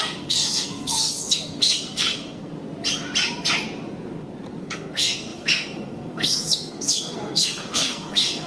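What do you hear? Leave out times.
Short, harsh animal squawks repeated in quick runs of several calls at a time.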